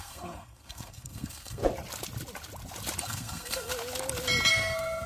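Hands splashing and squelching in shallow muddy water as catfish are grabbed, with a sharp slap about one and a half seconds in. Near the end a wavering pitched call gives way to a steady pitched tone lasting about a second and a half.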